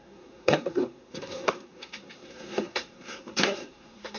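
Handling noise from unpacking: a string of short, irregular knocks, taps and rustles as a cardboard box and plastic-wrapped accessories are moved about.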